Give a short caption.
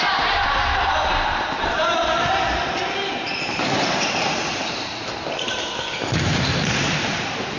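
Futsal ball being kicked and bouncing on an indoor court, with players' shouts echoing in a large hall.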